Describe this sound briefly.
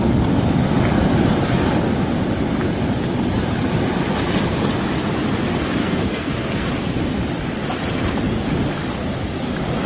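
Sea surf breaking over rocks and washing across a rocky shore shelf: a steady rush of foaming water.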